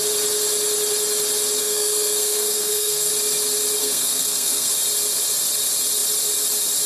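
RMC V40 CNC mill boring a sleeved Excelsior motorcycle cylinder with a very light finishing cut: a steady machine hiss with a high whine. A steady low hum under it drops away about halfway through.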